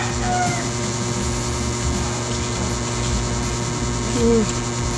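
Electric fan running with a steady hum. About four and a half seconds in comes a brief hummed 'mm' from one of the eaters.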